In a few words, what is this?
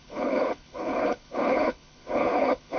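CB radio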